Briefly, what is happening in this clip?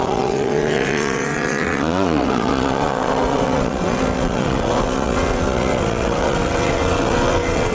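Yamaha WR250R single-cylinder engine heard from the rider's seat, revving up and down through the gears with its pitch climbing and dropping repeatedly.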